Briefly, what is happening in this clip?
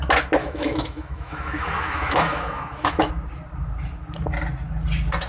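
Sharp plastic clicks and knocks, about nine at uneven intervals, as the Rexus F26 headset's green plastic ear-cup housing parts are handled and pressed together, over a steady low background rumble.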